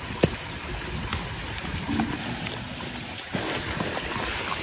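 Chillies being picked by hand: a few sharp snaps of stems breaking off the plant, with leaves rustling over a steady hiss.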